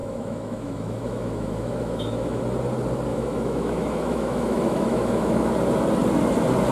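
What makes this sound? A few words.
truck engine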